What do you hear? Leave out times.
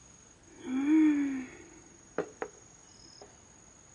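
Garden insects trilling in a steady, high, even tone.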